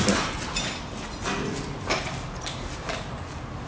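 Footsteps on asphalt: a few faint, evenly spaced steps over a steady outdoor background hiss.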